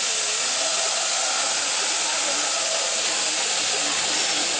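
Steam hissing steadily from beneath the Bulleid Battle of Britain class steam locomotive Tangmere, a loud even hiss with no chuffing.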